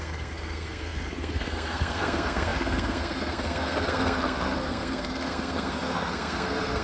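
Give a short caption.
UH-60M Black Hawk helicopter flying with an underslung load, its rotor beating steadily over the run of its twin turboshaft engines.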